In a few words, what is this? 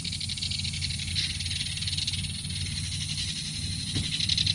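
insects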